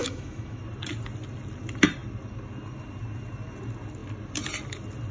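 Spaghetti with mussels, calamari and shrimp being stirred and tossed in a pan of tomato sauce: wet squishing with a few sharp clicks of the utensil against the pan, the loudest about two seconds in, over a steady low hum.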